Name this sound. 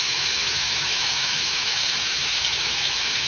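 sizzling bacon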